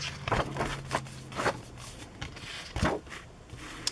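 Paper pages of a spiral-bound handmade scrapbook being turned and handled: several short rustles and scrapes.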